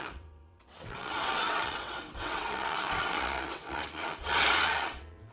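Rough rubbing, scraping noise: one long stroke of about three seconds, then a shorter one.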